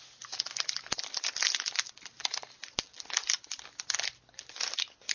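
Packaging being crinkled by hand in quick, irregular crackles, starting just under half a second in and running for about five seconds.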